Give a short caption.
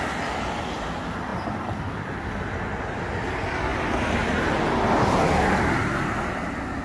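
Street traffic.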